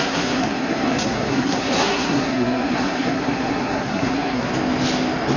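Steady electrical hum inside a Class C10 electric railcar standing at a platform, from its onboard equipment, with a few faint clicks.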